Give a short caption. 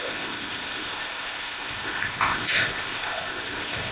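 Steel spoon clinking and scraping as it scoops solid desi ghee out of a plastic tub and drops it onto carrot halwa in a kadhai.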